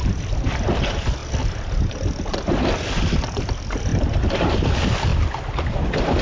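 Wind buffeting the microphone on a fishing boat, with water slapping and splashing against the hull in irregular surges.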